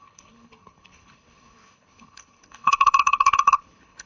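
Small dog eating dry kibble from a glass bowl, with faint crunching and clicking. About three seconds in, a loud, rapid run of about a dozen high-pitched beeps lasts just under a second, followed by a single thump.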